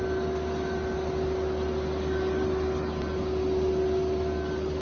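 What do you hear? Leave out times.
Marine Travelift 75 BFMII boat hoist running as it drives with a yacht slung beneath it: a steady low engine drone with a steady whine over it. A faint high beep repeats evenly through much of it.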